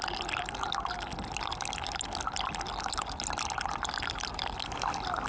Loix, France - Small stream
A small stream, during a very low tide on the beach of Loix. Just near is fort du Grouin, an old bunker converted to a house now.